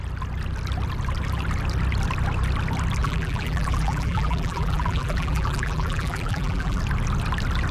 still poem, Drava, Slovenia - flux
Drava river and her playful waves on dunes of rounded stones
Starše, Slovenia, 5 October 2012, ~18:00